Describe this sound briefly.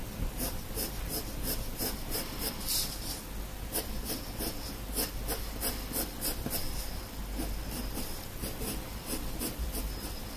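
Graphite pencil scratching on drawing paper in many short, faint strokes.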